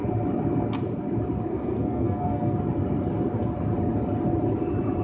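Single-engine light airplane's propeller engine running steadily in cruise, a constant drone heard from inside the cockpit.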